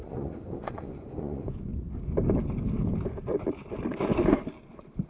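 Wind noise on the camera's microphone, with rustling and knocks as the camera is jostled and swung down through tall grass; loudest between about one and a half and four and a half seconds in.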